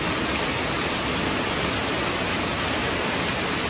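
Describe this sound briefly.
Steady heavy rain falling on a leafy forest canopy: an even, unbroken hiss of drops on leaves.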